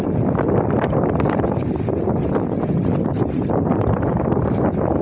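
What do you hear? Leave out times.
Wind buffeting the microphone.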